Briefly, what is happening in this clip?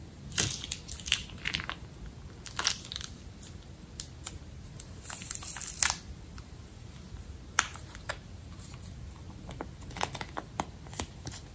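Thin plastic piping bag crinkling and rustling as it is squeezed and handled, in scattered short bursts.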